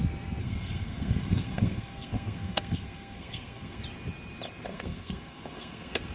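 Electric motor of a radio-controlled floatplane running as a thin, steady whine overhead, under gusts of wind rumbling on the microphone. Birds give repeated short, falling chirps throughout.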